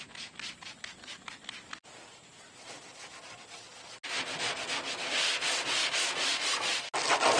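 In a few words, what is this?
scouring pad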